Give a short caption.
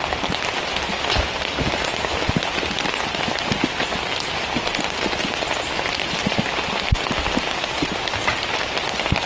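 Steady rain falling and pattering on surfaces, with scattered sharp individual drops.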